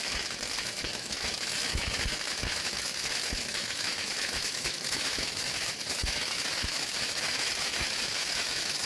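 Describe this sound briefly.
King Star ground fountain firework spraying sparks with a loud steady hiss.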